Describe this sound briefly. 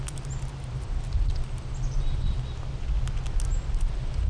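Wind rumbling on the microphone, with scattered sharp clicks from an American red squirrel husking seeds.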